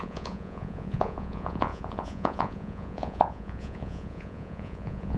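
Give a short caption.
A pit bull gnawing a hard scented chew-bone toy: irregular clicks and snaps of teeth working on the hard bone, with a steady low hum behind.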